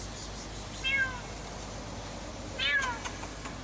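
A cat trapped in a car's engine compartment meowing twice, about two seconds apart, each call falling in pitch; the second is louder.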